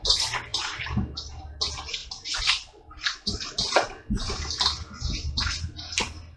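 Raw chicken wings tossed and rubbed by hand in a liquid marinade in a stainless steel bowl, making irregular wet squelching and sloshing, several strokes a second.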